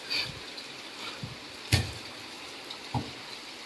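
Steady hiss of heavy rain on a wet concrete court, with a sharp slap of a volleyball being hit about two seconds in and a softer hit a little over a second later.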